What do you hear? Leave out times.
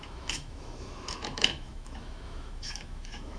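Small metal front-wheel fasteners being handled: scattered light clicks and clinks at irregular intervals.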